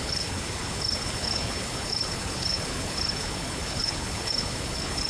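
Insect chirping faintly in a steady rhythm, about two short, high chirps a second, over a low background hiss.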